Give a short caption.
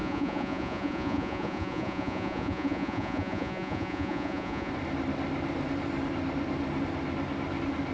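Caterpillar 330D L excavator's diesel engine running steadily as the machine digs dirt and loads it into a dump truck.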